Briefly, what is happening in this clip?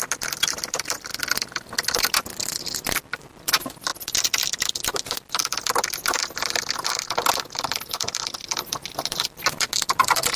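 Screws being undone and a 2.1 home theatre amplifier board worked free of its frame: a steady run of irregular small clicks, scrapes and rattles.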